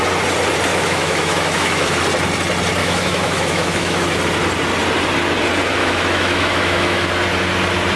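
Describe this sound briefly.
Maxxi Bimo X 2.0 rice combine harvester running steadily while harvesting: a constant low engine drone over the noise of the threshing machinery.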